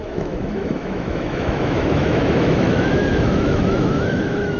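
Ocean surf breaking and washing up the beach, swelling louder about one and a half seconds in, with wind rumbling on the microphone.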